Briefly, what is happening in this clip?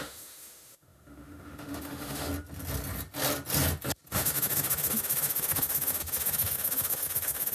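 Handsaw rasping through a wooden part clamped in a vise, stroke after stroke, as it is trimmed down bit by bit to fit.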